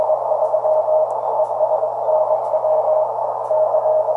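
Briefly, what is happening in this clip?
Weak Morse code (CW) signal received on the 630-metre band by a Kenwood TS-570D transceiver: a single keyed tone sounding out dots and dashes through a steady band of static, with a low steady hum underneath.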